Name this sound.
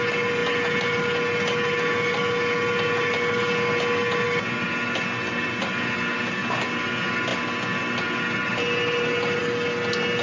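kitchen machinery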